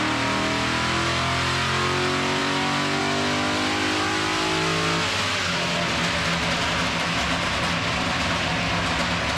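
Holden Commodore VE SS ute's 6.0-litre LS V8 running hard on a chassis dyno through loud race pipes. The steady engine note gives way about five and a half seconds in to a rougher, noisier sound.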